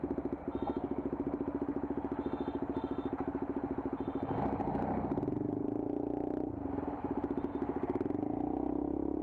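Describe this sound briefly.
Motorcycle engine running steadily under way, heard from the rider's own bike with wind and the noise of surrounding traffic.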